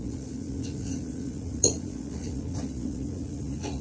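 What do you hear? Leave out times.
Metal cutlery clinking and scraping against a plate while a piece of chicken is cut and picked up: a few sharp clinks.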